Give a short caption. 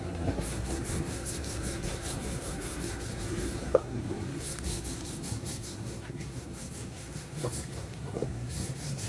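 Shimano Sienna spinning reel being cranked to retrieve a lure, its gears turning with a rapid, even ticking whir in several spells separated by short pauses.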